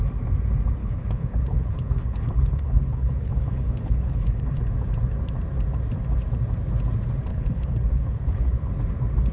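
Steady low rumble of a car's engine and tyre noise heard from inside the cabin while driving, with a run of faint, quick, irregular clicks starting about a second in.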